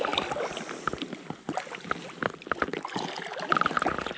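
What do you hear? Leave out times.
Carbon-shaft paddle dipping into calm lake water beside an inflatable packraft.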